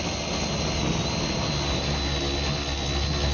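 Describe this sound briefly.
Cordless power tool running steadily with a high whine, spinning a socket on a long extension to run down the mounting nut of a truck's brake master cylinder.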